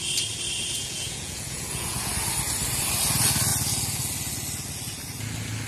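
Low engine rumble of a motor vehicle passing on the road, swelling to its loudest about three and a half seconds in and then easing off.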